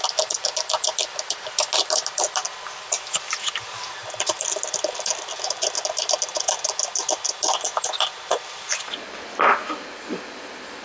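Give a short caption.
Small screws being turned by hand with a precision Torx screwdriver into the plastic housing of a DeWalt impact driver: repeated groups of fast clicking and scraping as the threads bite into the plastic.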